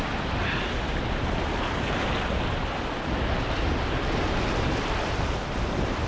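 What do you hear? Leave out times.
Ocean surf breaking and washing over volcanic rocks, a steady rushing wash, with wind rumbling on the microphone.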